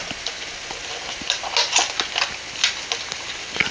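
Cardboard trading-card box being opened by hand: a quick run of sharp crackles and clicks as the flaps are pulled apart, loudest about two seconds in.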